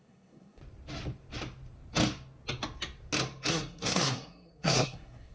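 Cordless impact driver hammering in about nine short spurts, driving the rear brake caliper bolts tight on a Honda Pioneer 500.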